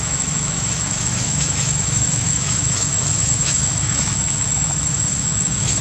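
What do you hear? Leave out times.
Steady insect drone in the forest, one thin high tone held without a break, over a low rumble. Two sharp clicks cut through it.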